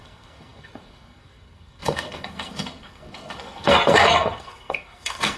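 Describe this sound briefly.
Metal clinks and clanks from a cable-pulley vector wrench rig, the carabiner and loaded weight rattling as the handle is lifted and set back down. A few light clicks come first.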